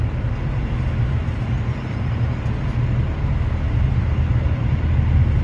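Pacer diesel railbus idling at a standstill, a steady low diesel drone.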